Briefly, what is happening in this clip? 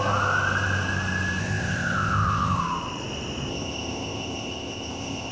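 A siren wailing in a repeating cycle.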